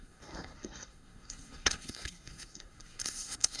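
Handling of a trading card and a clear plastic card holder as the card is fitted into it: faint scattered clicks and rustling, with one sharper click just under two seconds in.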